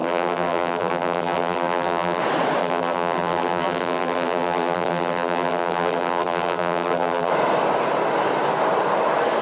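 Airliner jet engines running steadily: an even rushing noise with a faint high whine that comes in about a second in.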